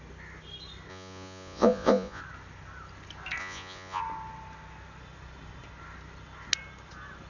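Birds calling a few times, with a couple of sharp clicks, over a steady outdoor background; a light crackling starts near the end.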